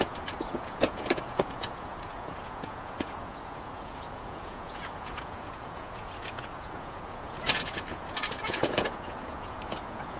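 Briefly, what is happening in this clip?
Clips snapping onto a wire-mesh dog guard as it is assembled, with the metal wire frame knocking and rattling. The sounds come as scattered clicks and clatters in three or four short clusters.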